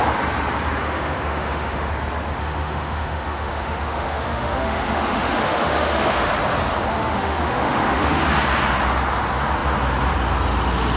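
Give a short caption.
Road traffic passing close by: cars, vans, a lorry and buses, each swelling and fading as it goes past, over a steady low engine rumble.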